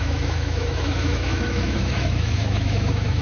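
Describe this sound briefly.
Heavy rain pouring onto a flooded road, with car engines running and tyres driving through standing water; a steady, loud wash of noise.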